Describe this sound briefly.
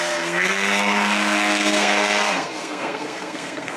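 Radio-controlled Yak 54 aerobatic model plane flying overhead, its propeller engine repeatedly rising and falling in pitch and loudness through its manoeuvres.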